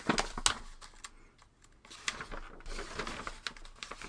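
Paper sheets handled and flipped through by hand: irregular crisp rustles and light taps, busiest in the first second and again in the second half, with a short lull between.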